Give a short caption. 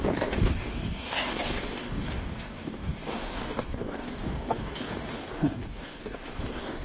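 Orbea Wild FS electric mountain bike ridden fast over leaf-covered singletrack: tyres rolling through dry fallen leaves, with wind on the microphone and scattered knocks and rattles from the bike over bumps.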